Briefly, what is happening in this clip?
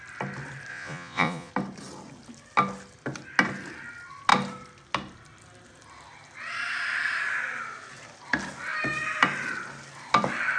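Wooden spoon stirring bell-pepper keema in a metal pot, knocking sharply against the pot's side again and again. Between the knocks come stretches of scraping and sizzling from the frying mixture.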